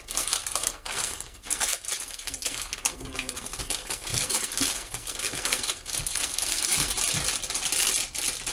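Plastic packet crinkling and rustling as it is handled, with pieces of candied fruit dropping into a stainless steel mixing bowl.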